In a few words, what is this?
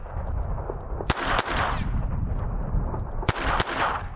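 pistol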